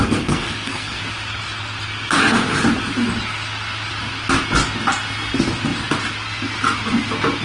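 A cardboard box being cut open with a utility knife and its flaps pulled open: scattered clicks and scrapes, with louder sharp knocks and rustles about two and four and a half seconds in.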